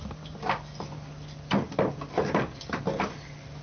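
Wooden toy castle blocks knocking and clattering against each other as they are handled, in a run of short sharp knocks, over a low steady hum.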